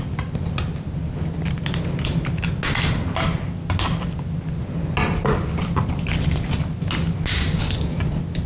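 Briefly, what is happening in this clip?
Garlic press being worked over a cutting board: scattered short clicks, taps and light scrapes as garlic is pressed and the press is scraped out with a small spatula.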